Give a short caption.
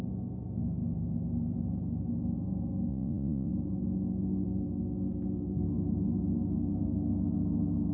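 Gongs ringing in a steady, dense wash of low, overlapping tones.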